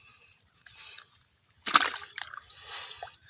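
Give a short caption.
A hand plunging and groping in a water-filled mud hole: irregular wet squelches, splashes and sloshes of muddy water, coming in uneven bursts with short pauses between them and a couple of longer sloshes.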